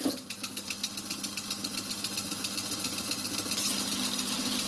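A hand-built micro lathe is switched on about a quarter of a second in and runs steadily with a constant hum and a fast, even ticking, growing slightly louder. The belt drive turns the spindle through its bronze cone clutch with no load on, and it drives fine.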